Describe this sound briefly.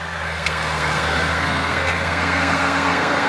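Ford 8830 tractor's turbocharged six-cylinder diesel engine working steadily under load as it pulls a disk through sod.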